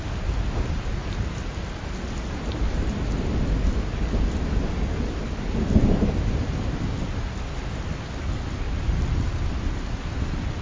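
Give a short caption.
Steady rain falling.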